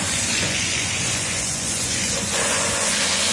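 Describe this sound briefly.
Pressure washer's high-pressure water jet spraying onto motocross boots: a steady, loud hiss of water with a low hum beneath.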